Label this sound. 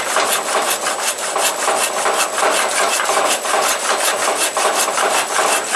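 hand tool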